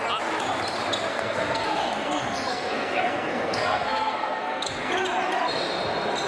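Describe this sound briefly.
Live game sound in a gym: a basketball bouncing on a hardwood court, with repeated short knocks through the whole stretch, over indistinct voices of players and spectators echoing in the hall.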